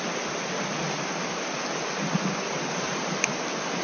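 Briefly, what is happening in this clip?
Steady rush of shallow river water flowing.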